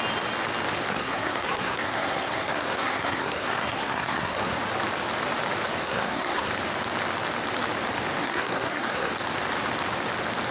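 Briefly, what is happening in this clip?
Steady rain hissing throughout.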